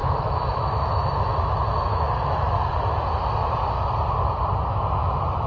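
Steady jet engine noise from airliners around the airfield, a broad even rush with a low rumble underneath and a thin, steady high whine.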